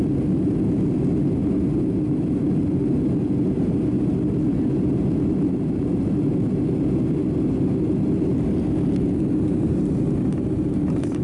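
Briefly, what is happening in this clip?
Steady, loud drone of a Boeing 757-200's jet engines and the rushing air, heard inside the passenger cabin from a window seat near the wing during the climb after takeoff.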